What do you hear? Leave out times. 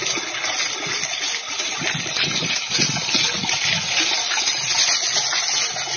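Thin water jets of a ground-level splash fountain spraying up through metal grates and pattering back onto wet stone paving, a steady hiss.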